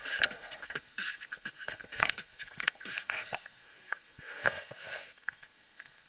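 Handling noise of an action camera being moved around by hand: irregular clicks, knocks and rustles, thinning out near the end.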